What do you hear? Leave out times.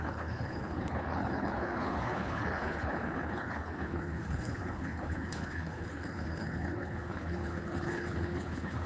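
Diesel engines of a crawler excavator and a single-drum road roller running steadily.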